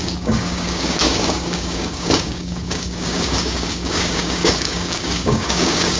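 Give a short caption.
Green plastic poly mailer bag crinkling and rustling as it is handled and pulled open, with a few sharp snaps of the plastic.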